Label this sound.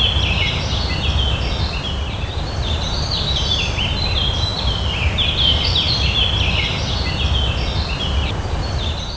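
birds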